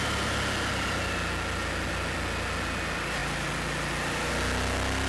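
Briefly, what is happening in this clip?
Honda Varadero motorcycle's V-twin engine running at road speed under a steady rush of wind. It eases off slightly mid-way.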